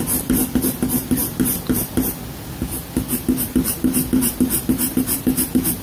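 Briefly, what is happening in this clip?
Faber-Castell Polychromos colour pencil (Warm Grey III) scratching faintly on hot-press watercolour paper in quick, short strokes, as fur strands are drawn.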